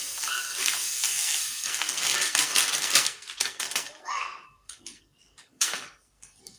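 Plastic packet crinkling as its contents are shaken out into a cooking pot. A dense rustle lasts about three seconds, then a few scattered crinkles and taps.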